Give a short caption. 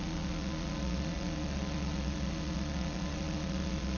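Steady electrical mains hum with tape hiss, unchanging throughout, with a few faint clicks; no other sound.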